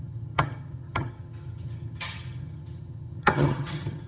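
A nonstick frying pan knocking a few times against a granite countertop as a hand pats down food in it. The loudest knock comes about three and a half seconds in, followed by a short scrape. A steady low hum runs underneath.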